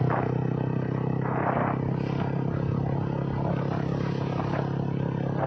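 Motorcycle engine running at a steady pitch while riding, over road and wind noise, with a brief rush of noise about one and a half seconds in.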